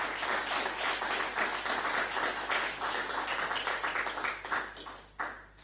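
Audience applauding, a dense patter of many hands clapping that thins out and ends about five and a half seconds in with one last clap.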